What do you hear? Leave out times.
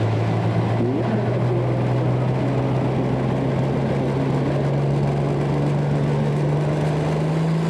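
Diesel pulling truck running at full throttle while dragging a weight sled down the pulling track.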